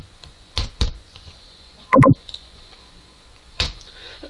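Computer keyboard key presses: four sharp, separate clicks as a console command is finished and entered, with a short, louder sound about two seconds in.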